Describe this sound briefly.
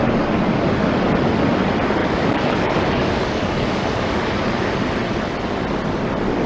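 Ocean surf breaking on the shore with some wind.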